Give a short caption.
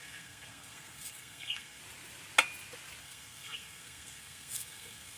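Irregular clicks and knocks as peeled kham aloo (greater yam) is sliced into chunks on a boti blade and the pieces drop into a stainless steel pot.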